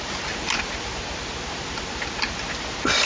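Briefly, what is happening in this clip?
Small metal clicks and ticks from a wooden snap trap as gloved hands re-bait and reset it, with a few short, loud breaths or sniffs from the person working close to the microphone.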